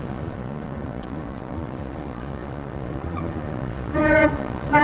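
Steady city street traffic noise, then a vehicle horn honks twice near the end in two short blasts less than a second apart; the horns are the loudest sound.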